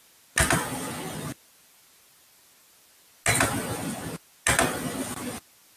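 Three short bursts of clicking, as from a computer keyboard, heard over a video-call line: each burst is a few sharp clicks followed by about a second of faint hiss, and the line cuts to dead silence between bursts.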